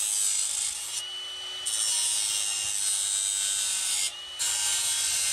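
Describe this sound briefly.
Milwaukee angle grinder grinding down a steel shock bracket: a steady motor whine under a loud hiss of the wheel on the metal.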